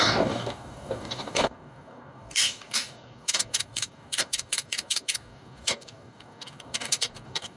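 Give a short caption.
A hand tubing bender being handled on a steel bench: its metal parts clatter and scrape.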